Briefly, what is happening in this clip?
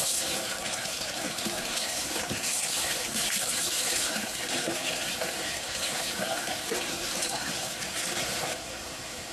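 Mouth-rinsing at an outdoor wash spot.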